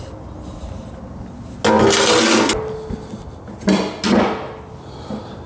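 Aluminum approach ramp being slid into the end of a steel lift ramp: a ringing metal scrape and clatter about one and a half seconds in, then two shorter knocks about three and a half seconds in as it settles.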